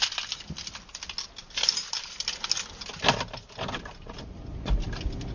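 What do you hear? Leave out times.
Handling noises inside a car: an irregular string of sharp clicks, clinks and knocks, with short rustling bursts between them.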